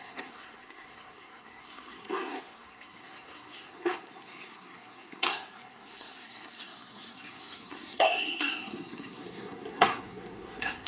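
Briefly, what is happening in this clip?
Steel ladle knocking and scraping against an aluminium pot as a meat curry is stirred, over a steady low sizzle from the pot.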